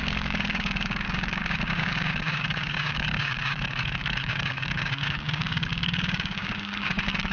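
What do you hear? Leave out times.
Suzuki GS1200SS's inline-four engine racing on track, heard from on the bike.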